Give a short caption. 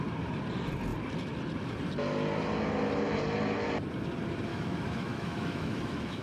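Drift cars' engines revving at high speed over a dense haze of noise.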